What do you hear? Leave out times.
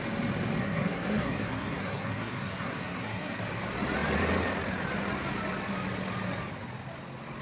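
Truck engine running steadily, with a higher whine that rises and falls over it and people talking. The sound comes in several short takes that cut off abruptly.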